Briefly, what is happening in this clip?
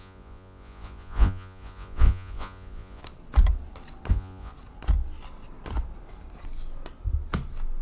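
Baseball cards being handled and sorted on a table: irregular sharp clicks and taps, each with a low thump, about a dozen spread through, as cards are flipped through and set down.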